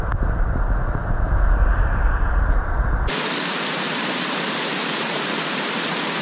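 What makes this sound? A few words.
waterfall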